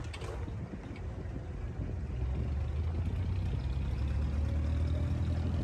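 A Dubai Creek abra's diesel engine starting abruptly with a brief clatter, then running steadily with a low drone that grows louder from about two seconds in.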